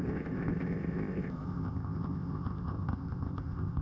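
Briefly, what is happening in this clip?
Steady rushing wind and road noise while riding a road bicycle.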